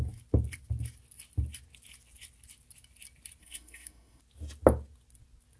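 Small metal clicks and knocks as a Schrader valve core is unscrewed from a brass refrigerant access port with a hand valve core tool. There are a few knocks in the first second and again near the end, with faint ticking in between.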